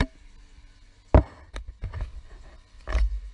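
Camera handling noise: a series of knocks and bangs as the camera is picked up, carried and set down, the loudest bang about one and a half seconds in and another cluster near the end.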